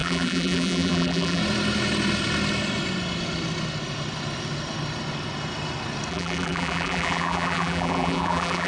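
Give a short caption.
Valtra tractor's diesel engine running under load while pulling a round-bale wrapper.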